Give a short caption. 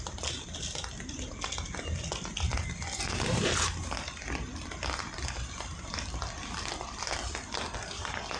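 Footsteps through wet grass and garden debris with rustling.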